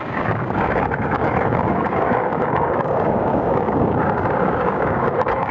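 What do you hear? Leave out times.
Skateboard wheels rolling over rough asphalt.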